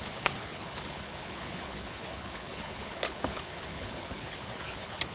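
Meat sizzling in a pot over a charcoal fire: a steady hiss, with a few sharp clicks about half a second in, twice around three seconds in and twice near the end.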